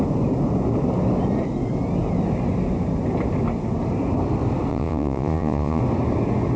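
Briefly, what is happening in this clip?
Street ambience: a steady mix of town traffic and distant voices.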